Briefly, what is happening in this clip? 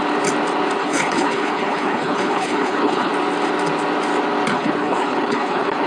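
A few faint scratches and light clicks from a soldering iron tip working desoldering wick on a power-supply circuit board, over a steady low hum.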